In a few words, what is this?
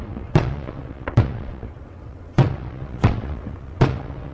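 fireworks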